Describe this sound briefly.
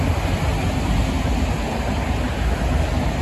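Highway traffic passing on a wet road.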